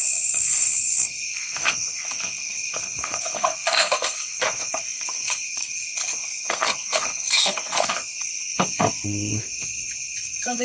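Insects chirring in a steady high-pitched chorus; the highest and loudest one stops about one and a half seconds in. Scattered short clicks and knocks come throughout.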